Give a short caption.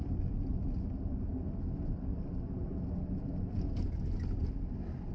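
Steady low rumble of a car driving, with no change in pitch or level.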